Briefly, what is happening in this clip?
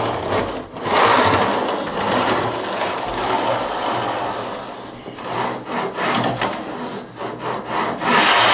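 Model train running round the track on a test run, its wheels and motor rattling on the rails.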